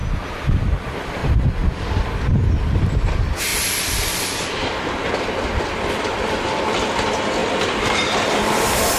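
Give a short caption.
An Intercity train hauled by an NS 1600-class electric locomotive rolling over station pointwork, its wheels thumping irregularly over rail joints and switches.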